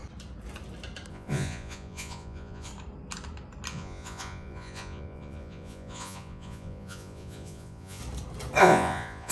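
Metal hand tools and brake hardware clicking and clinking as a Wilwood brake caliper is worked on at the front wheel. Two short sounds falling in pitch, the louder one near the end.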